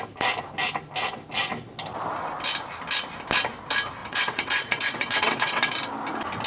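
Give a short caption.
Hand ratchet wrench clicking in quick runs as it is swung back and forth to undo the bolts at an exhaust pipe flange.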